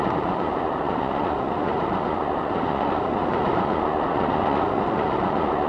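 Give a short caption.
Passenger train running steadily, heard from inside a compartment: an even rumble with the rattle of the wheels on the rails.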